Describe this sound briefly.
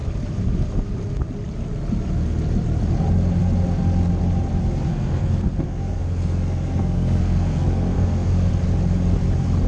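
Suzuki DF20A four-stroke outboard motor running steadily as it drives a small aluminium boat.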